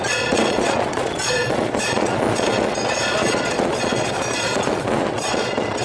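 A string of firecrackers going off in rapid, continuous cracks, with ringing metal percussion underneath, briefly easing near the end.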